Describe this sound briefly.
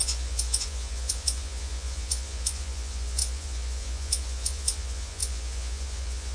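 Computer mouse clicks, single and in quick pairs, scattered irregularly over a steady low hum.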